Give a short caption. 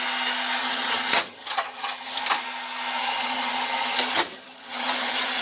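Hammer blows on steel stamp punches, marking the aluminium cylinder head of a Volkswagen 1.9 diesel.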